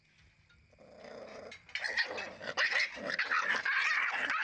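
Puppies growling and yelping as they jostle at a shared food bowl: a low growl about a second in, then loud, high-pitched yelping from about two seconds in.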